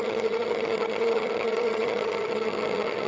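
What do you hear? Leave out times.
DJI Flamewheel F450 quadcopter's electric motors and propellers running steadily, heard from the camera mounted on the frame.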